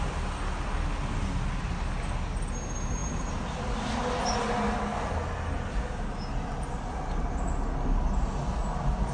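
Car engine and road rumble heard from inside the cabin as the car creeps out of a drive-thru, with street traffic outside; a vehicle noise swells briefly about three and a half to four and a half seconds in.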